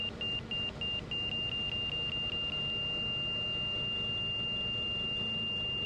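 Aircraft stall warning tone over the intercom: a high beep repeating two or three times a second that quickens about one and a half seconds in and becomes one steady tone as the RV-12 nears the stall. Beneath it, the low drone of the engine at reduced power and cabin noise.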